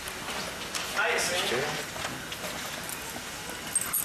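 Footsteps knocking on a stage floor, with a short voice about a second in.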